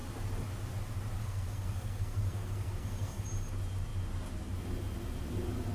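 BMW E90 330i's straight-six engine running at low revs, heard from inside the cabin as the car rolls slowly off the throttle, a steady low drone with road noise.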